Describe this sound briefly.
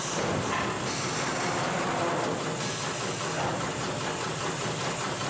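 Hightex 7273PLK automatic rope bar-tacking machine running at speed, stitching a bar tack through two thick ropes with a fast, even stitching rhythm.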